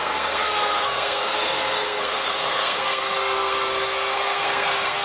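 Jemar track saw cutting across a rubberwood laminated panel as it is pushed along its guide rail: a steady motor whine with the blade in the wood. An auto-start dust extractor runs with it through the hose.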